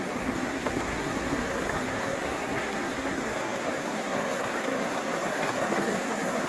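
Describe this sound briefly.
A shallow rocky river rushing over riffles and around boulders, a steady, even rush of water.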